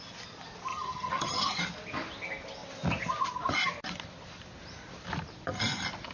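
A cleaver knocking and scraping on a wooden chopping block as sliced mushrooms are gathered up, a few sharp knocks with short scrapes between them.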